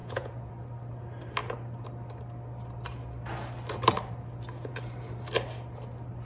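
Kitchen knife slicing through a rack of smoked ribs, its blade knocking against the cutting board in about five scattered clicks, over a steady low hum.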